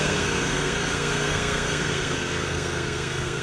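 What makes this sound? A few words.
boat motor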